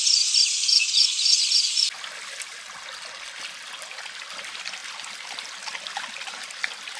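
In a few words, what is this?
creek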